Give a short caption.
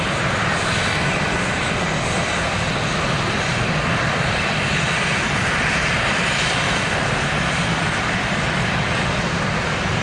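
Airbus H145 helicopter's twin turbine engines and rotors running steadily on the ground: a continuous turbine whine over the rotor's low churning noise.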